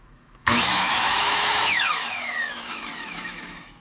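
A Ryobi 10-amp, 7-1/4-inch sliding compound miter saw is switched on by its trigger and runs free at full speed with a loud whine. After about a second the trigger is released and the motor and blade wind down, the whine falling steadily in pitch as it fades.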